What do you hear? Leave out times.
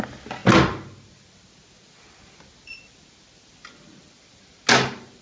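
Scattered plastic knocks and thunks from handling a Siemens iQ700 washing machine's detergent drawer while washing powder is loaded.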